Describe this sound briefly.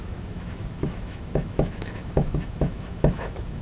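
Felt-tip marker writing on a sheet of paper laid on a desk: faint, short, irregular strokes and taps of the tip as letters are formed.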